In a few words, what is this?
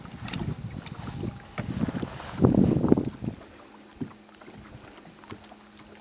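trolling motor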